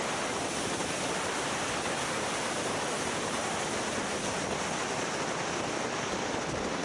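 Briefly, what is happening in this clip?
Wind rushing over the microphone of a motorcycle at riding speed. The engine is faintly heard beneath it.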